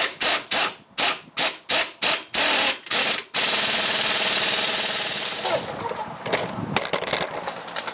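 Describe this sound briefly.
Air ratchet turning the centre screw of a three-jaw gear puller, run in about ten short bursts with brief pauses.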